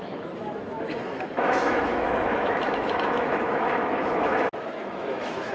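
Indistinct voices of a crowd of people talking, with no words clear, growing louder about one and a half seconds in. The sound breaks off abruptly nearly five seconds in, then the chatter resumes more quietly.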